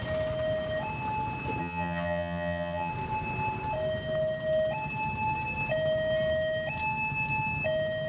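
Railway level-crossing warning alarm sounding a two-tone signal that alternates between a low and a high tone, each held about a second, over the low rumble of road traffic. It warns that a train is approaching and the barriers are closing.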